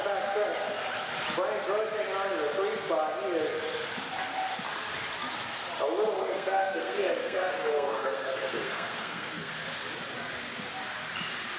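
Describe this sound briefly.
A race announcer's voice over a loudspeaker in stretches, over a steady high hiss from electric RC buggies with 17.5-turn brushless motors racing on a dirt track.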